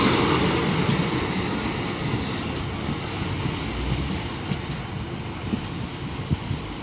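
Diesel multiple unit running alongside the platform, its engine and wheel rumble slowly fading away. A brief thin high whine comes around two and a half seconds in.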